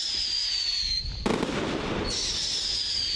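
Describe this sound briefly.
Brothers Pyrotechnics Godfather Display Kit, three linked firework cakes, firing a barrage.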